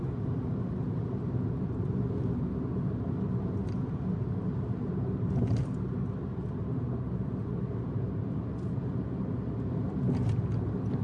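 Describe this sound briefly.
Steady low rumble of a car driving at speed on an expressway, tyre and engine noise, with a few brief faint clicks.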